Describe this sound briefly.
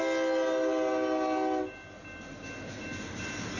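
Freight locomotive horn sounding several blasts on its approach to the crossing.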